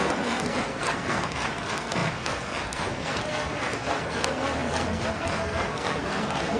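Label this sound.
crowd applause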